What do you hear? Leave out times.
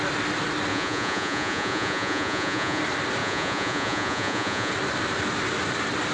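Breton Levibreton ONE PLUS slab polishing machine running: a steady mechanical noise from the polishing head working a wet stone slab, with a steady hum.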